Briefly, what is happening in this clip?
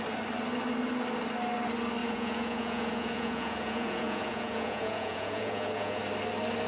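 Bernardo Profi 550 WQV mini metal lathe running under a cut, its spindle drive giving a steady multi-tone whine that wavers slightly as the tool takes metal off the spinning workpiece.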